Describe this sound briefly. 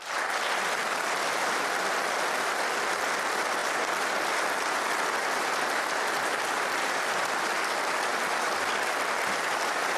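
A large audience applauding steadily.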